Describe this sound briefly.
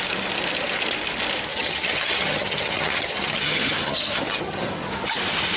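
Automated cheese-packaging line running: a steady hiss with irregular clicks and a few short hissing bursts from the machinery.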